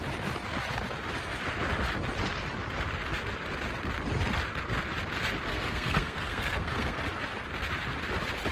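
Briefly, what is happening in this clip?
Wind buffeting the microphone and road noise from a car travelling at freeway speed, a dense steady rush with heavy low rumble.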